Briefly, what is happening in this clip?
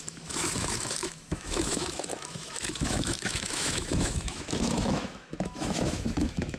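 Hands rummaging through a clear plastic storage tub of small items: plastic packaging crinkling, with many short clicks and knocks of things against the plastic.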